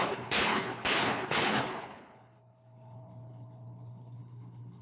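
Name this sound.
revolver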